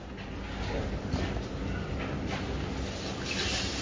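Liquid poured from a bowl into a hot frying pan of tomato sauce, sizzling. The hiss swells up loudly about three seconds in, after a few faint handling knocks.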